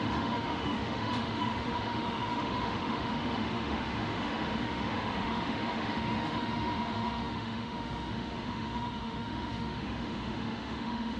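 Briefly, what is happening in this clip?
Kobe Municipal Subway Series 1000 train running at speed, heard from inside the car.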